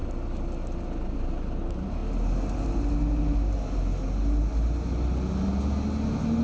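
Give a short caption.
Cabin noise of a moving bus.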